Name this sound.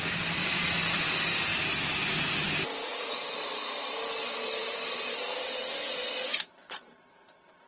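drill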